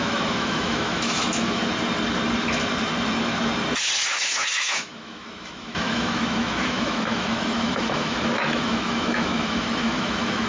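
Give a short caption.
Milling machine spindle running steadily with an end mill in a bronze part.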